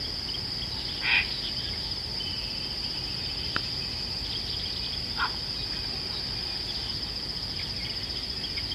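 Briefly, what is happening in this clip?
Steady high-pitched insect chorus droning without a break, with a scratchier chirring layer that comes and goes beneath it. About six brief sharp chirps stand out at scattered moments.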